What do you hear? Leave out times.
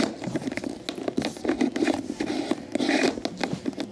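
Power cord being pulled out of the storage compartment in a plastic table fan's base: irregular scraping and rustling of the cord and hand against the plastic, with scattered sharp clicks.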